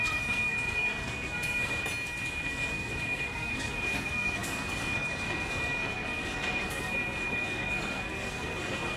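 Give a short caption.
Freight train of open hopper cars rolling past, shoved from the rear by its locomotive: steady rumbling wheel and rail noise with scattered clicks, and a steady high-pitched squeal that holds throughout.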